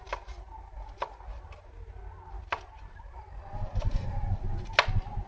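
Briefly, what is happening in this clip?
Knife chopping green vegetables on a wooden board: about eight sharp, irregularly spaced chops.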